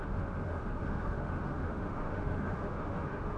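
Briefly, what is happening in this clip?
Steady low background rumble with no distinct events, of the kind PANN files under traffic or an idling engine.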